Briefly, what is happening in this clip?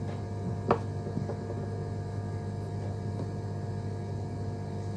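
Steady low electrical hum from a switching power supply with its cooling fan, with a handful of sharp plastic clicks as the PoE backup box is switched on and a DC power plug is pushed into its input.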